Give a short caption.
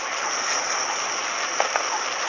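Bicycle rolling along a paved street, giving a steady hiss and rattle.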